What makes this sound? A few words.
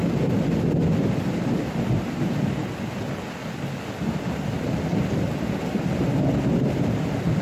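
thunder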